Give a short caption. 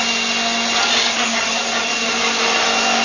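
Steady mechanical whirring of a motor-driven gyroscopic inertial thruster as its gyro assembly spins. A steady hum runs under it.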